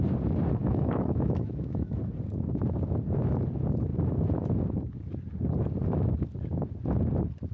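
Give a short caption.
Wind buffeting the microphone in uneven low gusts, over footsteps on a stone-paved path.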